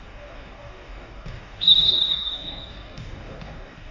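Referee's whistle: one steady, high blast about two seconds in, lasting about a second and fading, typical of the whistle that signals the serve in volleyball. A few soft thumps of a ball bounced on the gym's hardwood floor come before and after it.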